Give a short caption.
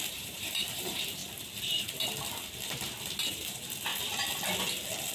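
Homa fire of burning wood sticks crackling, with a steady hiss and frequent sharp pops.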